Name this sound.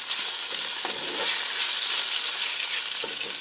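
frying bacon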